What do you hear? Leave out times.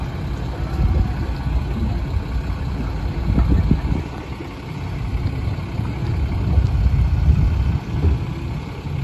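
Dodge dually pickup's Cummins straight-six turbo-diesel running at low speed as it backs a heavy boat trailer down a launch ramp, a steady low rumble that swells and eases.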